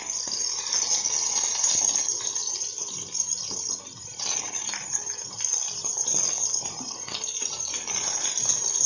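Okra sizzling in hot oil in a metal kadhai, a steady crackling hiss, with the metal spoon scraping and tapping against the pan as the pieces are lifted out.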